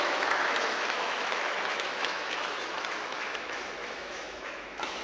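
Spectators applauding, the clapping steadily dying away, with a single sharp knock near the end.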